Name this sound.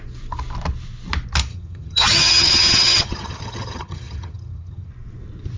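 cordless drill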